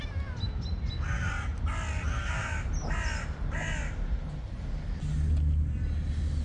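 A crow cawing about five times in quick succession, from about half a second in to about three and a half seconds in, over a steady low rumble that grows louder near the end.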